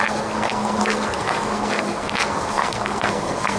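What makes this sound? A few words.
footsteps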